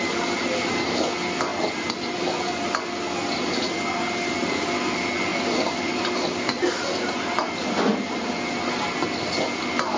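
Steel ladle scraping and knocking against an iron wok as chopped onions are stirred and fried, with scattered sharp clicks over a steady hum.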